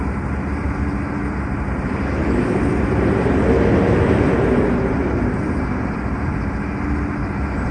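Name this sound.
truck engine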